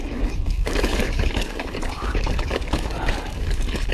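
Mountain bike rolling fast down a trail: tyre noise and the bike rattling and clattering over rough ground, dense from about a second in, with a steady rumble of wind on the microphone.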